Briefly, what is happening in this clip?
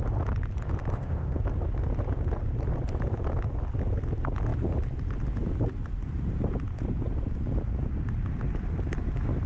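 Heavy wind buffeting the microphone of a racing cyclist's camera at speed: a loud, steady low rumble that hardly changes, with scattered faint ticks over it.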